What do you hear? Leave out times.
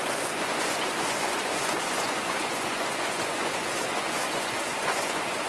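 Rain falling steadily on a truck camper, a dense patter of drops.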